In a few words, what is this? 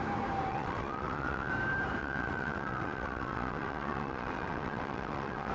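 siren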